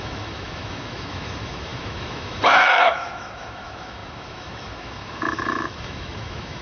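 Muntjac (barking deer) giving one loud, short bark about three seconds in, then a shorter, quieter call two or so seconds later, over a steady background hiss.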